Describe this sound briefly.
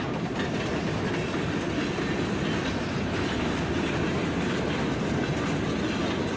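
Loud, continuous noise of railroad cars rolling past, wheels clicking over the rail joints.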